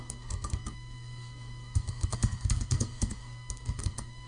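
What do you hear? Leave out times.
Typing on a computer keyboard: quick runs of keystrokes with short pauses between them, over a steady low hum.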